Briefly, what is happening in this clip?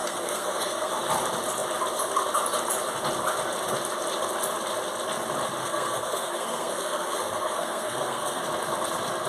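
Stovetop pressure cooker on a gas burner hissing steadily, its weighted valve rattling, the sign that it has come up to pressure. A few sharp clinks.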